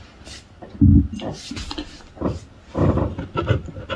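A glass beer bottle set down on a table with one dull knock about a second in, followed by faint rustles and small clicks of handling.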